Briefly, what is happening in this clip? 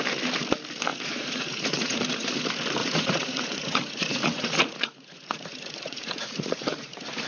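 YT Jeffsy mountain bike ridden fast down dirt singletrack, heard from a body-mounted action camera: a steady rush of tyre and wind noise over the microphone, full of small rattles and clicks from the bike over roots and bumps.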